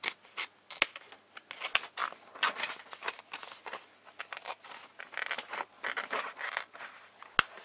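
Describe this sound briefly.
Household scissors cutting a thin clear plastic canopy along a marked line: a run of short, sharp snips at irregular spacing, with the stiff plastic scratching and crackling as it is cut.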